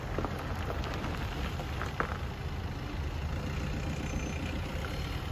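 A car engine running steadily at low revs as the car moves slowly, with a few faint light ticks.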